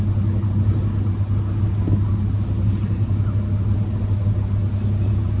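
A steady low hum, with no clear cat chattering or other distinct sound above it.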